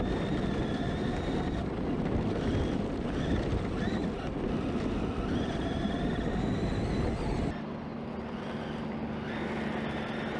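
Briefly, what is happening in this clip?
A 1/10 Traxxas E-Revo electric RC truck racing on gravel, heard from on the truck. There is a constant rumble of wind and gravel, and over it the whine of the electric drive rises and falls as the truck speeds up and slows.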